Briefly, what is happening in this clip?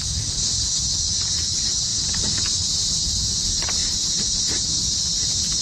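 Steady, high-pitched chorus of insects, with a few faint ticks scattered through it.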